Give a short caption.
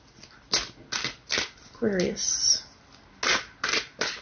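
A tarot deck being shuffled by hand.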